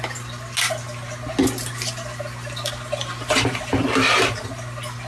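A few brief, soft rustles and clicks from handling, over a steady low hum.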